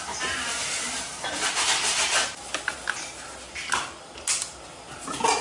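Kitchen handling sounds: a soft hiss at first, a few light clicks, then a sharp click about three and a half seconds in as a wall socket switch is flicked on, followed by another click.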